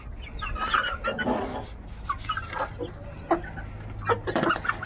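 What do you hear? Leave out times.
A flock of young mixed-breed chickens clucking and calling in many short, overlapping calls, with a few stretches of low rumble.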